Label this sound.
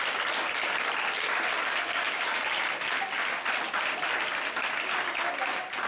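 audience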